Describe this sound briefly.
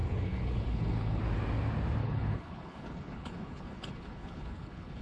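Street traffic heard from a camera on a moving bicycle.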